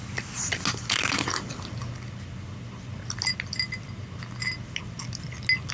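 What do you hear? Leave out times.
A cat crunching dry kibble: irregular crunches and chewing.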